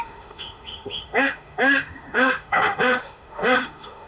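A bird calling in the background: six short pitched calls, evenly spaced about half a second apart, starting about one and a half seconds in.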